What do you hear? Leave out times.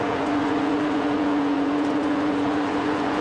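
Landing-craft engines running in choppy water, a deep rumble mixed with wind and water noise.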